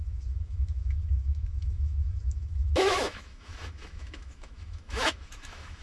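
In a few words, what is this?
zipper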